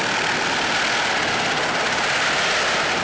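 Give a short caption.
U.S. Coast Guard MH-60 Jayhawk helicopter hovering close by: loud, steady rotor and engine noise.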